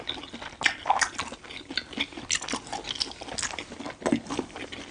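Two people chewing mouthfuls of battered Korean hot dogs close to the microphone, with many short irregular clicks and smacks.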